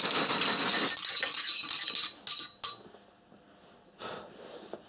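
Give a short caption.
Oxy-fuel gas torch flame hissing steadily as it heats a steel motorcycle flywheel rotor.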